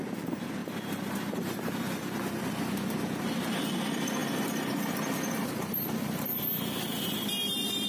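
City road traffic heard from inside a moving vehicle: steady engine and road noise, with a high-pitched horn beeping in a few short blasts near the end.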